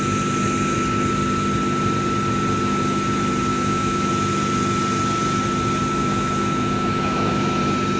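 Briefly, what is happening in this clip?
Stainless-steel double-deck electric train standing at the platform, its onboard equipment humming steadily with a thin, constant high whine over it.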